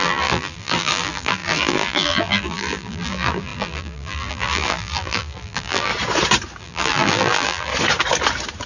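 Cardboard box being torn and pulled apart by hand: a string of sharp cardboard knocks and rustles, with a longer ripping sound about seven seconds in.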